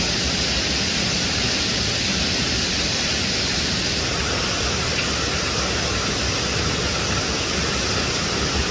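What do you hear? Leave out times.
Waterfall: water pouring over rocks in a steady, full rush.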